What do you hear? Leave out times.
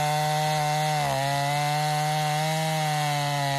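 Stihl MS 250 two-stroke chainsaw running low with a few short throttle blips.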